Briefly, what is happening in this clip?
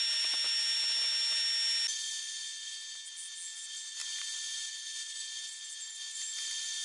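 Jointer cutterhead running as a board is pushed across it: a steady high whine with gritty cutting noise.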